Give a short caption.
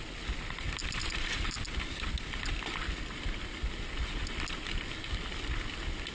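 Mountain bike riding fast down a dirt singletrack: steady wind rush over the on-bike camera microphone and rolling tyre noise.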